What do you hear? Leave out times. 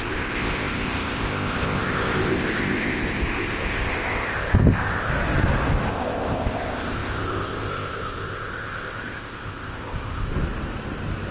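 Road traffic on a wet highway: trucks, a bus and vans passing one after another, their tyres hissing on the wet pavement.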